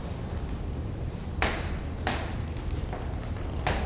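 Chalk writing on a chalkboard: three sharp taps as the chalk strikes the board, about one and a half seconds in, again just under a second later and just before the end, with fainter scratchy strokes between them.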